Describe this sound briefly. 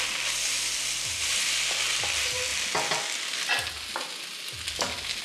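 Rice noodles, meat, prawns and bean sprouts sizzling in a hot wok as they are stir-fried, with a steady hiss and sharp clinks of the spatula against the wok now and then.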